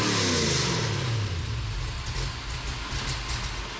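Chrysler 440 big-block V8 on an engine run stand, blipped high and then let off the throttle. The revs fall back over about a second and a half, then it settles to a rough idle through open headers and short mufflers during its break-in run.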